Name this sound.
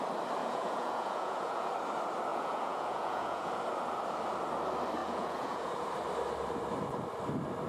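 steam train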